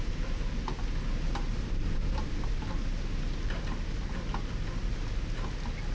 15:01 Berlin Bürknerstr., backyard window - Hinterhof / backyard ambience
Berlin, Germany, 1 June 2022, ~15:00